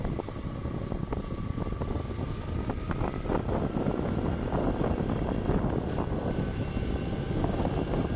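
Wind rushing over the microphone of a vehicle moving at speed, with its engine running underneath and a faint whine that rises a little in pitch.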